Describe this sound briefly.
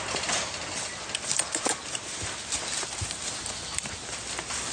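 Donkeys in a straw-bedded pen.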